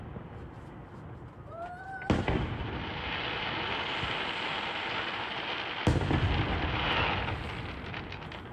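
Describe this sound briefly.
Aerial fireworks shells bursting.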